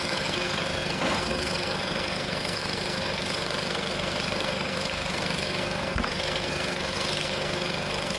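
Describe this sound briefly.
Engine idling steadily with an even, low drone, like a tractor's diesel.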